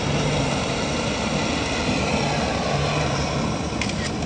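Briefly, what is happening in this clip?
Handheld butane torch flame hissing steadily under the glass bulb of a siphon coffee maker, heating the water so that it rises into the upper chamber.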